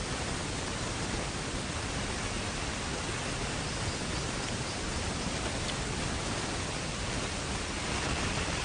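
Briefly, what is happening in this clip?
Steady rushing noise with no distinct events.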